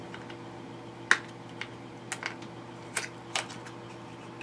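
Small cosmetic packaging being handled: a scatter of light clicks and taps, the sharpest about a second in.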